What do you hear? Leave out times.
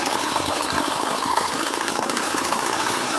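Single-cylinder diesel engine of a two-wheel walking tractor running steadily with a knocking diesel chug as the tractor works the soil.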